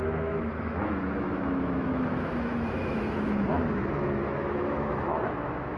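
City bus passing close by, its engine tone sliding down in pitch as it goes past, over steady multi-lane road traffic.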